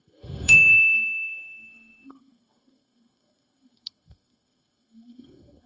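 Metal heatsink bracket of a small amplifier board set down with a sharp clink that rings on as one clear high tone for about a second and a half, just after a brief rustle of handling. A faint tick and light handling noises follow later.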